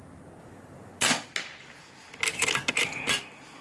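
Regulated PCP air rifle in .25 calibre (RTI Priest) firing with a sharp crack about a second in, followed by a quick run of clicks and clacks and a second sharp crack near the end.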